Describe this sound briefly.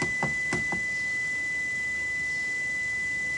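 Hyundai Sonata (LF) driver's door slamming shut.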